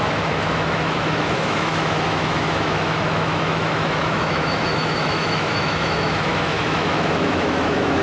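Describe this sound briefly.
Sri Lanka Railways Class B2b steam locomotive moving slowly into a station platform.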